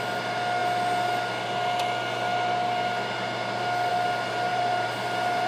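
Electric motor of a deburring grinder running with a steady whine, as the edge of a brass medal is bumped against the spinning wheel to remove the burr left by the drill.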